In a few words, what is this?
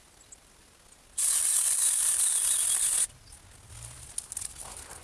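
saw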